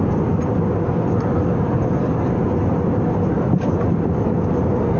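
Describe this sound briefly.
Steady cabin noise of an Airbus A320-family jet airliner in cruise, the sound of engines and rushing air heard from a window seat, with a faint steady hum underneath.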